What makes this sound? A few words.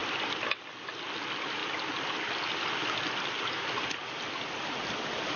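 stream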